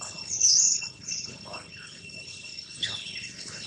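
Birds chirping in the trees, with a short high chirp that dips and rises about half a second in and a few softer chirps after. Under them is a steady high-pitched drone of insects.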